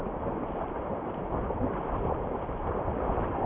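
Shallow sea surf washing and splashing around the legs of people wading through it, with wind rumbling on the microphone.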